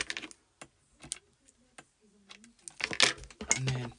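Light clicks and taps of thin acetate strips lined with red liner tape being handled and pressed down onto a craft cutting mat, with a louder cluster of clicks and rubbing about three seconds in.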